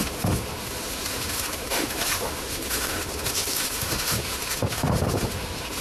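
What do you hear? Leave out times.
Rain pattering on a roof, with a few louder knocks scattered through it from metal engine parts and a spanner being handled on a workbench.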